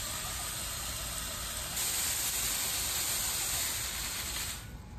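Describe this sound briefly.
A sprayer hissing in a continuous spray of liquid.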